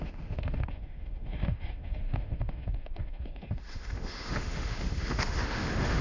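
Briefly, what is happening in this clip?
Mountain bike descending a rough dirt and rock trail, heard from a camera on the rider's full-face helmet: wind buffets the microphone in a constant low rumble, the tyres hiss and crunch over dirt and stones, and frequent rattling clicks run throughout, from a Fox Proframe RS helmet that rattles badly.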